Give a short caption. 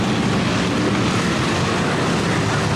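Race cars' engines running as they lap a dirt oval, a steady drone throughout, with scattered people's voices from the stands over it.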